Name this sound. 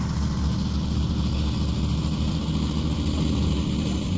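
engine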